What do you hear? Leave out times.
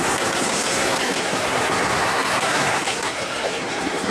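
Train hauled by steam locomotive C57 180 passing close by. The noise builds.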